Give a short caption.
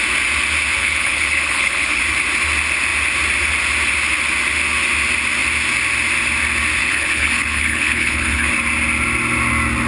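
Extra 330 LC aerobatic plane's six-cylinder engine and propeller running under heavy airflow rush over a wing-mounted camera.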